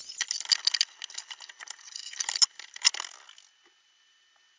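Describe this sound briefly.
Handling noise from fitting a small wooden cabinet door into its frame: intermittent scraping, rubbing and rustling with a few squeaks and light knocks.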